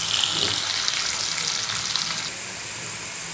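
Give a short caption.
Cubed potatoes sizzling as they fry in mustard oil in a metal kadai, with a couple of light clicks.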